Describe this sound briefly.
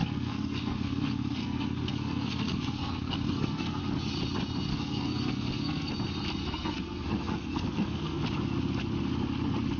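Kawasaki Vulcan 1600's V-twin engine running steadily while the motorcycle cruises, over a constant rush of wind and road noise.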